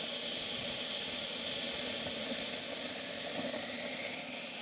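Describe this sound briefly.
Turbine engine of a radio-controlled F-16 model jet running at idle with a steady high whine over a rushing exhaust.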